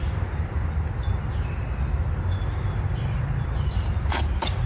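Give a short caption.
Outdoor ambience: a steady low rumble with a handful of sharp clicks.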